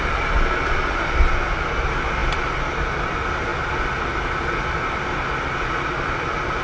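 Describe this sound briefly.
Steady roar of a glassblowing studio's gas-fired furnace and blowers.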